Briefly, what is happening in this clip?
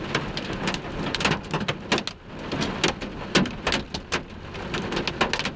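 Hail and rain pelting the vehicle's roof and windshield, heard from inside the cab: a dense, continuous clatter of sharp impacts that never lets up.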